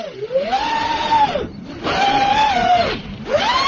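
FPV quadcopter's brushless motors and propellers whining under throttle, the pitch rising, holding and dropping off in surges: up about half a second in, down near the two-second mark, up again, down past three seconds, then climbing again at the end, with a rush of prop and wind noise.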